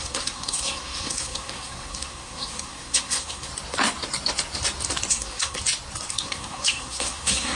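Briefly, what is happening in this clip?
A person eating glazed chicken.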